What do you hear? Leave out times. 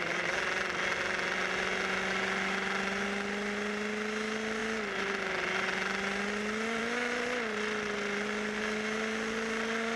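Tamiya radio-controlled buggy driving on tarmac: a steady motor-and-gear whine, over a hiss of tyre and wind noise.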